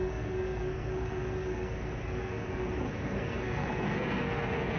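Steady background hum and noise with a faint steady tone, slowly growing louder toward the end.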